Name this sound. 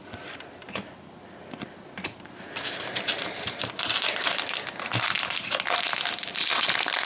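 foil wrapper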